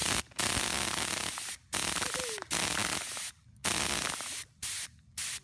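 Homemade gravity-fed, air-agitated full-auto BB gun firing in five bursts: the first two last about a second and a half each and the later ones get shorter, with brief gaps between them.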